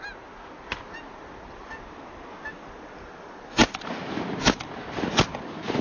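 Canada geese honking as a flock flies off, then three shotgun shots in quick succession, less than a second apart, starting about three and a half seconds in; the first shot is the loudest.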